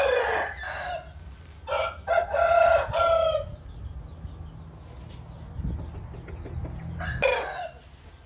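Rooster crowing: the tail of one crow at the start, a full crow from about two to nearly three and a half seconds in, and a short call near the end. A low steady hum runs underneath.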